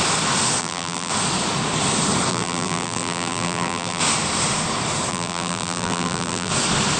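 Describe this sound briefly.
Westland Sea King helicopter running on the ground with its main rotor turning: a steady rush of rotor and twin-turboshaft noise with a high, thin turbine whistle that wavers slightly.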